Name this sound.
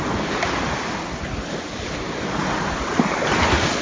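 wind and waves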